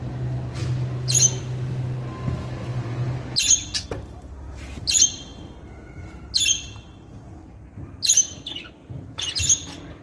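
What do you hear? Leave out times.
Budgerigars chirping.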